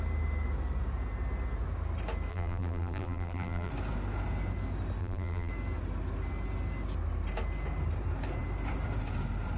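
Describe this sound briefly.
Heavy diesel construction machinery running under load.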